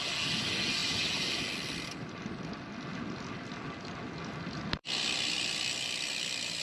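Lynskey Helix road bike rolling on concrete with tyre and wind noise, its rear freewheel ticking rapidly as a fast buzz while the rider coasts. The ticking stops about two seconds in, the sound breaks off abruptly about five seconds in, and then the ticking returns.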